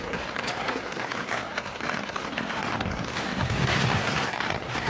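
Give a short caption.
Steady rain pattering on a clear plastic umbrella overhead: a dense crackle of many small drop hits.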